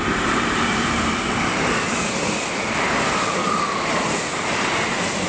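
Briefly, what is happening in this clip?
South Western Railway Class 158/159 diesel multiple unit passing through the station: diesel engines and wheels running on the rails.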